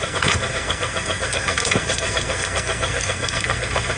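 A few light clicks and taps of a screwdriver and small parts handled on a model locomotive's chassis, over a steady low background hum.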